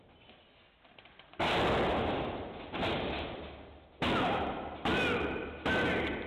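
Heavy impacts on a wrestling ring's canvas, each booming and echoing in a large hall: a big landing about one and a half seconds in, another a second later, then three slaps close together, the referee's pin count.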